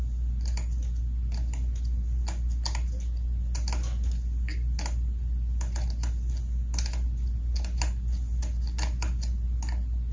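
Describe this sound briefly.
Scattered light clicks and taps of a small hand tool working on a Homelite chainsaw's engine, over a steady low hum.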